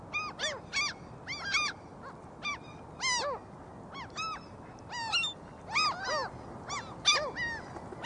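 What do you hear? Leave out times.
A flock of gulls calling.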